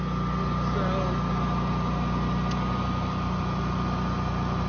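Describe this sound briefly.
Generac home standby generator's engine running steadily inside its enclosure: an even low hum with a thin high whine over it.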